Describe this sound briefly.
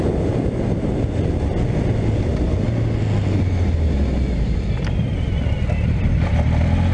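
Suzuki GSX1400 inline-four motorcycle engine running at road speed under a heavy rush of wind and road noise.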